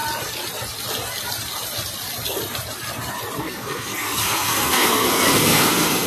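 Water pouring and splashing from a water-park play structure into a shallow pool, getting louder about four seconds in. It cuts off abruptly near the end.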